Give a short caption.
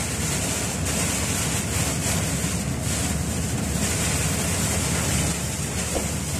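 Steady noise of a car driving in heavy rain, heard from inside the cabin: tyres on the wet road, rain on the car and the engine running all blend into one even noise.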